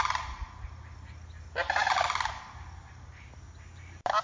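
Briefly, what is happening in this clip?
Sandhill cranes giving their rattling, rolling calls.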